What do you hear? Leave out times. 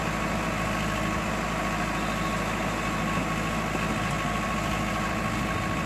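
JCB 3DX backhoe loader's diesel engine running steadily at close range while it works.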